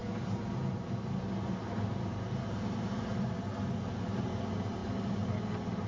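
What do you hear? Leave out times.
Cessna 172 single piston engine and propeller running at low taxi power, heard inside the cockpit.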